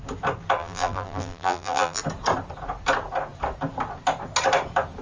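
Irregular light clicks and knocks, several a second, from hand tools working on a plywood wall cabinet.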